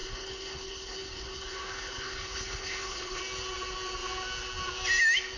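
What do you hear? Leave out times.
Electric drill running steadily while drilling shear-pin holes through the rocket's body tube into the nose cone shoulder, with a few brief louder squeals as the bit cuts.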